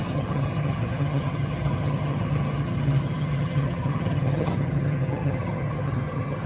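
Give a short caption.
Street traffic: vehicle engines running and passing.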